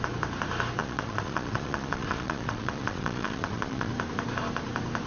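Steady rapid mechanical ticking, about five ticks a second, over a low hum.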